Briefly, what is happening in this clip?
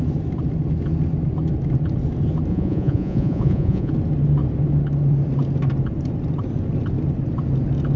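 Steady in-cab noise of a vehicle driving on a gravel road: a constant engine hum under road and wind rumble.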